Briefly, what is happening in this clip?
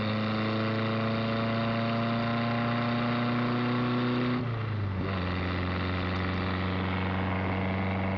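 1983 Chevette 1.6-litre four-cylinder engine pulling a light roadster up through the gears of its five-speed manual. The engine pitch rises.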